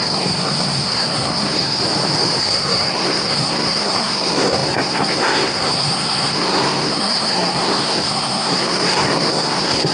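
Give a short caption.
Steady high-pitched insect drone of a forest insect chorus.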